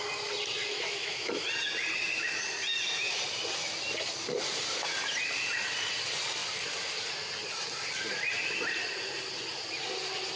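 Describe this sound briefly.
Outdoor wildlife ambience: a steady high insect drone with repeated short, high chirping calls in small runs, and a few sharp snaps.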